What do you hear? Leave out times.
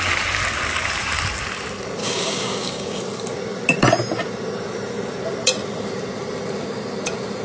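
Curried sausages sizzling in a baking dish on a Weber Q grill as tongs stir them.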